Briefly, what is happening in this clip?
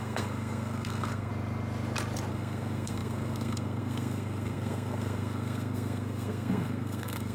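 An engine running steadily at idle, a constant low hum, with a few scattered light clicks and knocks over it.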